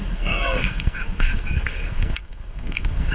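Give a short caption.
Two short pitched cries.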